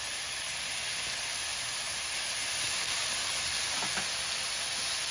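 Sliced onions and tomatoes sizzling in hot oil in an aluminium kadhai, a steady hiss.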